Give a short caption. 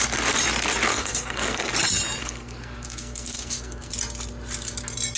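Silver-plated forks and spoons clinking and jangling against each other as they are pulled from a plastic zip-top bag and handled in bunches, with some crinkling of the bag.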